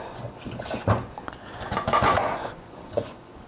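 Kitchen knife cutting through peeled daikon radish and knocking on a wooden cutting board: a few uneven cuts, the loudest about half a second in and again around two seconds in.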